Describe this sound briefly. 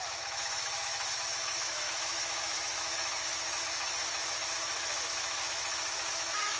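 Sawmill machinery running steadily, a loud, even mechanical drone with a high hiss, from the band saw rig standing idle between cuts.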